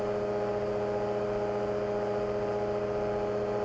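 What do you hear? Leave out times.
65 hp Rotax 582 two-stroke twin of a FoxTug microlight trike, driving its pusher propeller at climb power. It runs loud and steady.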